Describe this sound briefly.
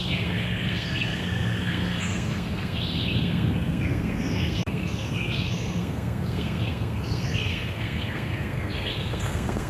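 Spring woodland bird chorus: several birds singing and calling at once in short, high chirps and trills throughout, over a faint steady low hum.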